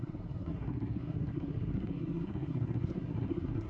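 Ducati Scrambler's air-cooled twin-cylinder engine running at low speed with a steady pulsing beat, easing off near the end as the bike slows.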